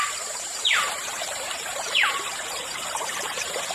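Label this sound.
cow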